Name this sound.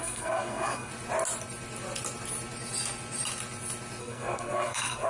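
prawn shell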